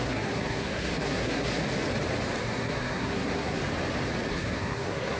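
Small sea waves washing against a rocky seawall shore, a steady rushing noise with no distinct splashes.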